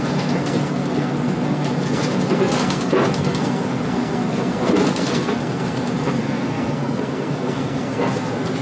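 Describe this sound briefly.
Inside a moving bus: the engine drones steadily along with road noise.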